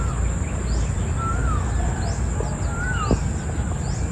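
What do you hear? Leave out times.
Outdoor evening ambience: a steady high-pitched insect drone and scattered short bird chirps over a low steady rumble, with a few sharp ticks.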